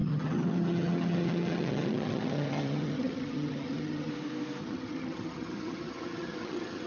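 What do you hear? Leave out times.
Mercedes-AMG GT3 race car's V8 engine coming down in revs as the car rolls into its pit box.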